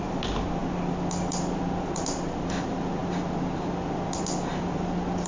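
Scattered clicks of a computer mouse and keyboard, about ten, several in quick pairs, over a steady low hum.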